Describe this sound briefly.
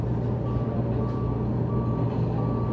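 Concrete mixer truck's diesel engine running steadily while it discharges concrete down the chute.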